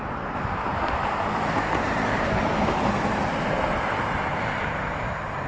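A car passing on the road nearby, its tyre and engine noise swelling to a peak about halfway through and then fading.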